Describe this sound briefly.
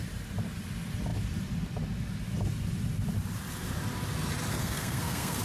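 Steady low rumble of wind on the microphone with a hiss of rain, heard from inside a car during a thunderstorm.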